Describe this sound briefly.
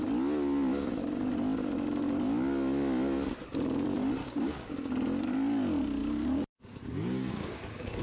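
Single-cylinder dirt bike engine under way on a rough trail, the throttle rolled on and off so the revs swell up and fall back several times.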